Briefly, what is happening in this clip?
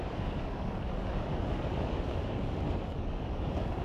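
Steady wind rushing over the microphone on the open deck of a whale-watching boat, with the boat's engine and the sea running beneath it.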